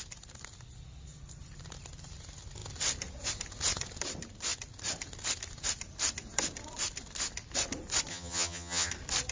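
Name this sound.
spray bottle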